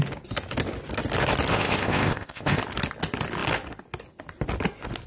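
Crackly crinkling and tearing as a fast-food chicken sandwich is pulled apart by hand, densest from about a second in to nearly four seconds, then thinning to a few small clicks. A brief voiced murmur comes right at the start.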